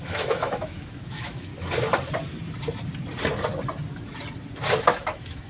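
Wet fish being handled and shifted by hand in a basket, in short bursts of noise about every second and a half.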